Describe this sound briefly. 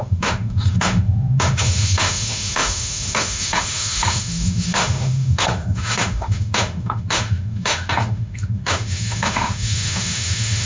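Water splashed and poured by hand over a curved steel bill hook blade held in tongs, with many sharp clicks and taps.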